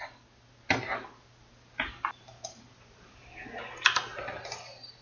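About half a dozen separate computer mouse and keyboard clicks, spaced unevenly a second or so apart, as Photoshop is worked at the desk.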